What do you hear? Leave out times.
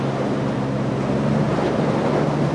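Surf churning and waves breaking, with wind buffeting the microphone.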